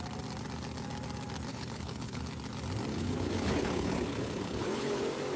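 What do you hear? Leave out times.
Drag-race engines running at a rough, steady idle, including a split-window Corvette drag car, as the cars stage.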